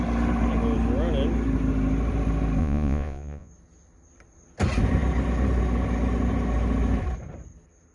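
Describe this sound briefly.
Mercury inline-four two-stroke outboard (850, ADI ignition) running steadily at idle, freshly timed and with its carbs linked and synced, and running well.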